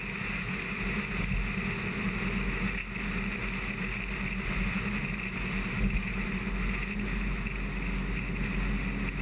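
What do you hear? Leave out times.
A car driving steadily at highway speed: a constant mix of engine drone and tyre and road noise, with no revving.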